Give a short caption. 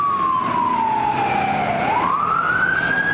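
A 2021 E-One fire engine's diesel engine running as the truck pulls out.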